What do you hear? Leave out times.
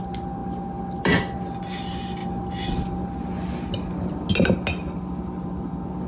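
Metal serving spoons clinking against a ceramic plate, a glass bowl and a glass jar as food is dished out.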